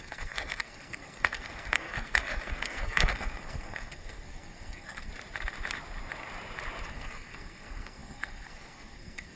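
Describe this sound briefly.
Mountain bike rattling and knocking irregularly as it rides over a bumpy grass-and-dirt trail, with wind rumbling on the helmet-mounted microphone.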